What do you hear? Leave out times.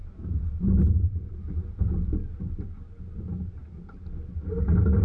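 Bumps and knocks from a rowing shell at the dock as the sculler handles his oars and settles in, picked up by a camera mounted on the boat, over a steady low rumble.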